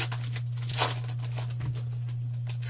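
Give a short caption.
Baseball card pack wrappers being torn open and crinkled by hand: many short crackling rips.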